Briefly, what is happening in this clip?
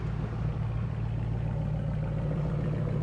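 Ram 1500's 5.7 L Hemi V8 running steadily at low revs through a straight-piped true dual exhaust with an X-pipe and quad tips, no mufflers, giving a deep, even rumble.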